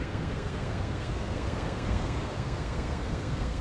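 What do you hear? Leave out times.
Steady rushing noise of sea surf breaking on the shore, mixed with wind on the microphone.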